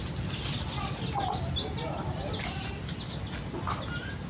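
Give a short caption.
Free-range village rooster clucking now and then.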